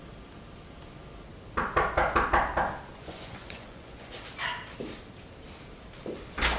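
A boy in a fit making frantic, animal-like yelping cries in a quick run, then a single falling whine. A sharp knock sounds near the end.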